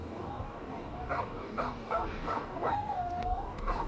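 An animal's string of short, high yelping calls, with one longer, arching whine about three seconds in, over a low steady hum.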